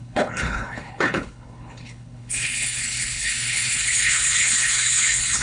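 Butane torch: two sharp clicks, then a steady hiss of the flame for about three seconds, played over the wet acrylic pour to raise cells and pop bubbles.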